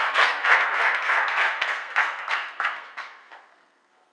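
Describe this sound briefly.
Audience applauding.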